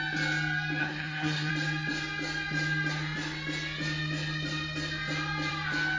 中壢永福宮, Zhongli Dist., Taoyuan City - Din TaoßLeader of the parade
Din TaoßLeader of the parade, Traffic sound, In the square of the temple